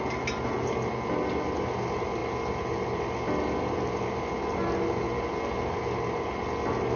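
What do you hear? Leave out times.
KitchenAid stand mixer's motor running steadily, its flat-beater paddle turning through soft farmer's cheese in the steel bowl, with a few short clicks.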